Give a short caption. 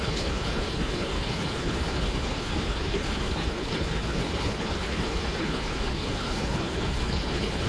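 Steady flight-deck noise of a Boeing 737-800 in flight on approach: a constant rush of airflow and engine noise as heard inside the cockpit.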